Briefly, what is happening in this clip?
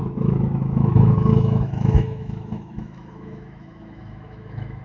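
Petrol walk-behind lawn mower engine running steadily.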